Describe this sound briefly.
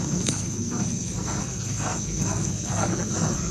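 A steady high-pitched chorus of insects.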